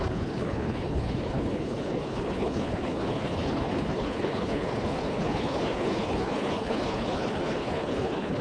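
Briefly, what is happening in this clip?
Surf washing and breaking over a rocky shore, a steady rush of water.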